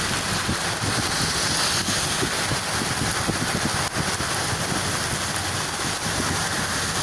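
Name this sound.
rain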